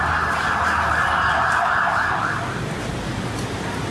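A siren-like wailing sound with a low hum beneath it, cutting off about two-thirds of the way through and leaving a steady background rumble.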